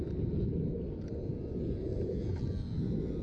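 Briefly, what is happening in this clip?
Wind buffeting the microphone while cycling: a steady low rumble that rises and falls.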